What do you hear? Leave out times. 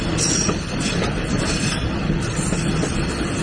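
Passenger carriage of a steam-hauled train rolling along the track: a steady rumble and clatter of its wheels on the rails.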